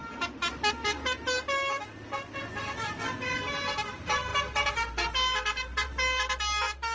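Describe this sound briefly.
Indonesian 'telolet' multi-tone bus horns playing quick, chiming tunes of short repeated notes.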